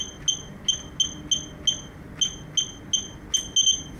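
Piezo beeper module on an ESP32 keypad lock giving a short high beep for each key pressed on the TTP229 keypad, about fourteen beeps at roughly three a second while a code is typed. The run ends with two quick beeps close together as the code is accepted.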